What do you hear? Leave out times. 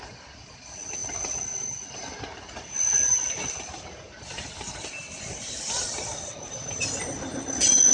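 Nilgiri Mountain Railway metre-gauge train passing close by on a curve, its wheels squealing against the rails in sharp high-pitched bursts over the running of the train. The YDM4 diesel locomotive's engine passes too.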